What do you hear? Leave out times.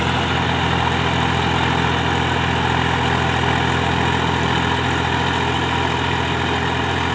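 Massey Ferguson tractor's diesel engine running steadily under load as it pulls a rotary tiller through flooded mud.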